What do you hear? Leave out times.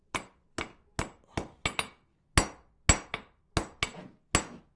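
Hand hammer striking a hot steel flat bar on an anvil.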